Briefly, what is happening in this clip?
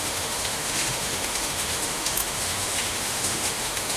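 Steady rain falling, a continuous hiss dotted with many small drop ticks.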